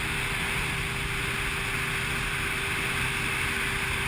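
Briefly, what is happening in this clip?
Motorboat underway at a steady speed: a constant engine hum with one steady tone, mixed with the rush of wind and water past the hull.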